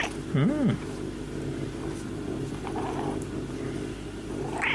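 Lynx-point Siamese-tabby cat purring steadily close by. Two short low voice sounds that rise and fall in pitch come about half a second in and near the end, with a few soft rustles between.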